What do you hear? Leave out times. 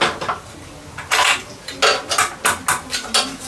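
Clicks, knocks and scraping as the DYU T1 e-bike's removable battery pack is handled and slid back into its slot in the frame.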